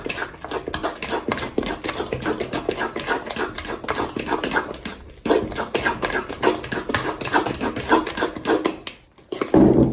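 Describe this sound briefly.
A utensil stirring thick, fruit-laden banana bread batter in a stainless steel bowl: quick, continuous squelching and scraping strokes against the metal, with a few brief pauses.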